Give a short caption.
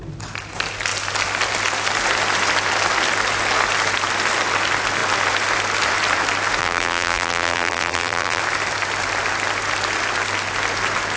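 Concert-hall audience applauding after the final chord of a cello concerto.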